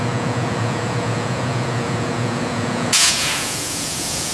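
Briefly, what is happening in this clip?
Steady hum of industrial machinery with several low held tones.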